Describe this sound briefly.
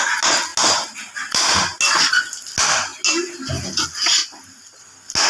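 Metal kitchen utensils and dishes clattering: an irregular run of knocks and clinks against pots and plates.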